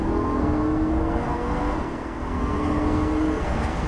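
Lamborghini Huracan's 5.2-litre V10 accelerating hard, heard from inside the cabin: the engine note rises, shifts up about two seconds in, climbs again, then eases off near the end over a steady low road rumble.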